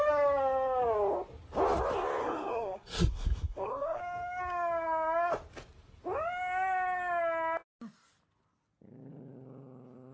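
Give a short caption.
A grey cat yowling in long, drawn-out wails, three or four of them, each bending up and down in pitch, with harsh noisy stretches between them.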